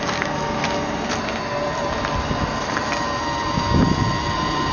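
Steady outdoor rumble with wind buffeting the microphone and a faint steady whine. A few light clicks, and a soft thump about four seconds in.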